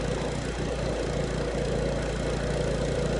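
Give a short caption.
Petrol pressure washer (water blaster) engine running steadily while the wall is being sprayed.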